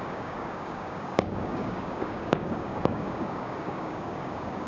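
Aerial firework shells bursting about 2.5 km away: three sharp bangs, the second and third close together, over a steady background hiss.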